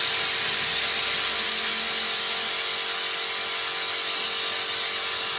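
Gravity-feed air spray gun hissing steadily as it sprays yellow paint onto a sheet-metal thresher hopper, with a faint steady hum underneath.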